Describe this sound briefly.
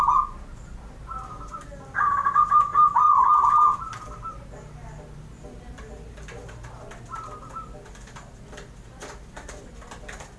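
Zebra dove (perkutut) singing.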